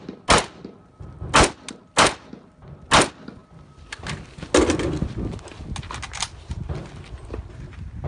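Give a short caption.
Valmet AK-pattern rifle fired semi-automatically: about eleven sharp single shots at an uneven pace, several in quick pairs.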